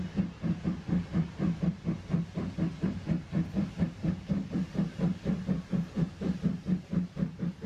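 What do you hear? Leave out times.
Diesel locomotives rumbling away and fading.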